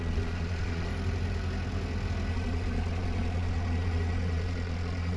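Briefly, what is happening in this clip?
Diesel engine of a Komatsu D20 bulldozer running steadily with a deep, continuous hum, its note shifting slightly a few times as the load changes.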